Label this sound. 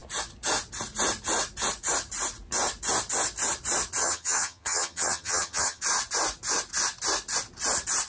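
spray can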